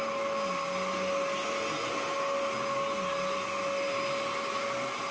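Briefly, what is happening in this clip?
Upright bagless vacuum cleaner running steadily while vacuuming carpet, its motor giving a constant whine over the rush of air.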